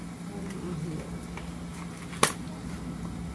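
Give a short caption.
A cardboard product box being handled and opened by hand.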